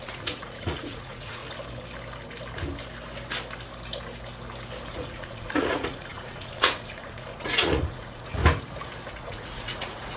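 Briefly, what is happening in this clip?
Irregular knocks and clatter of a wooden log being handled and shifted on a folding workbench, a dozen or so separate hits over a steady low hum.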